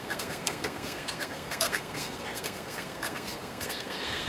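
Pen writing block capitals on a sheet of paper: a quick run of short, faint scratching strokes.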